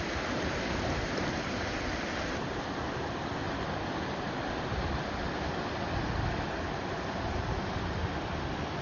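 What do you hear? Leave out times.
River water rushing steadily over rocks in shallow rapids, an even hiss.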